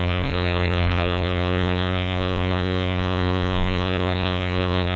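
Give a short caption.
HK-500GT electric RC helicopter in flight, heard from a camera mounted on it: a steady drone of the motor, drivetrain and rotor.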